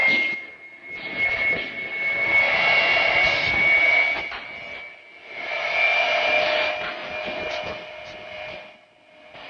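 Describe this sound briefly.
Electric stand mixer running at medium speed, its motor whining steadily as the wire whisk beats eggs and sugar in a steel bowl. The sound comes in three stretches broken by brief silences.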